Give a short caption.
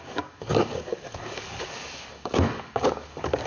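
Cardboard shipping box being opened by hand: a series of dull knocks and scraping of cardboard as the flaps are worked loose.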